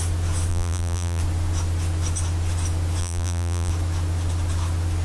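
Felt-tip marker writing on paper: a run of faint, short scratchy strokes as words are written out, over a steady low electrical hum.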